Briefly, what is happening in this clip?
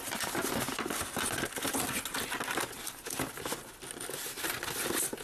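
Cardboard packaging being handled: a white cardboard inner tray scraping and sliding out of the open end of a toy display-case box, with irregular rustling and small knocks of cardboard.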